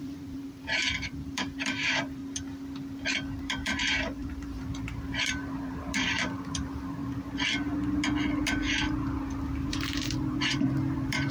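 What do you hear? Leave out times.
Irregular sharp metallic clicks and taps from hand work with tools at a car jacked up on a scissor jack.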